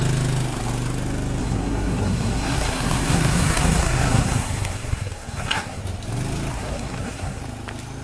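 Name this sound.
engine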